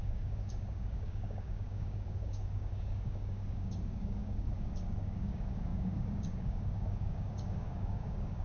Marsh Boardwalk, St Helena Island, SC, USA - Marsh Boardwalk Trail
A recording made to the side of a boardwalk trail that passes over a marsh. Cars can be heard passing over the bridge to Fripp Island (Tarpon Blvd.) to the left, and multiple people pass by the recording location on the right. The ambience is quiet, with most sounds being quite distant.
[Tascam DR-100mkiii & Primo EM-272 omni mics]
26 December 2021, 16:57